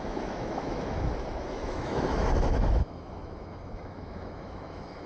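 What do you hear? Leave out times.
Wind buffeting the microphone over waves breaking on a beach, swelling louder.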